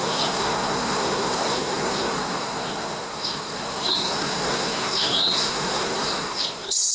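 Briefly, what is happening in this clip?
Thunderstorm.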